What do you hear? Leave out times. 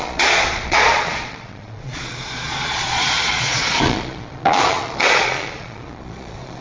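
Steel taping knife scraping joint compound from a metal mud pan and spreading it onto drywall for a first coat: a run of short scrapes and clacks.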